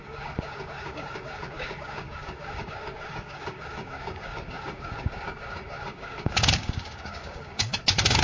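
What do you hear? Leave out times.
Light biplane's piston engine being started.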